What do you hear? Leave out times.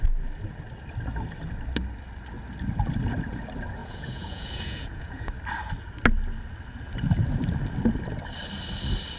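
A boat's engine running with a steady low rumble.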